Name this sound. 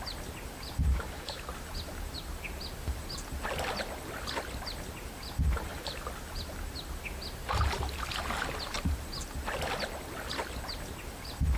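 water splashing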